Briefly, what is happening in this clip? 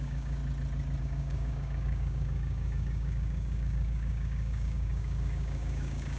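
Kubota M9000's four-cylinder diesel engine running steadily, heard from inside the tractor's cab.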